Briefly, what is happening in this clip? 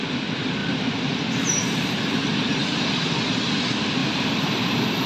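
Freight train of cement hopper wagons, hauled by an ET22 electric locomotive, rolling past close by: a steady rumble and clatter of wheels on the rails.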